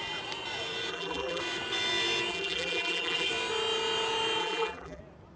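Many car horns honking at once in jammed traffic: long, overlapping held blasts at several pitches, which cut off a little past four and a half seconds in and fade away.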